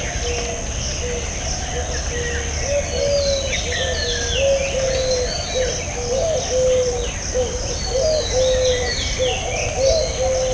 Soundscapes > Nature
2025-04-28 Birbhum Birdsong EarlyMorning SB
Recorded at dawn around 5 a.m., in the peak April heat of 2025, from a densely forested private farm in a village in Birbhum, West Bengal.
Bengal, Langur, Birdsong